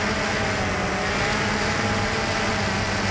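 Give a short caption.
DJI Phantom 2 quadcopter's electric motors and propellers whining steadily, heard from the camera mounted on the drone; the pitch wavers up and down as the throttle changes.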